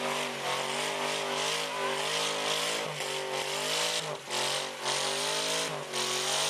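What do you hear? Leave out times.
Lincoln Mark VIII LSC's 4.6-litre V8 held at high revs in a burnout, its rear tire spinning and squealing on the pavement.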